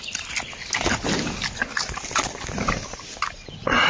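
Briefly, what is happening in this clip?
A collared peccary biting and chewing a raw fish, with irregular wet crunches and clicks as it tears into it.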